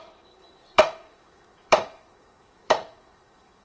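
Hammer striking wood, five even blows about a second apart, each with a short ringing tail.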